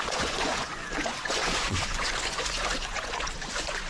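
Water splashing and sloshing against a small boat, with irregular knocks and clicks.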